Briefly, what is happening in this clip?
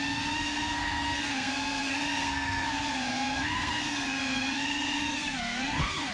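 Small drone's motors and propellers whining steadily, the pitch wavering up and down with the throttle.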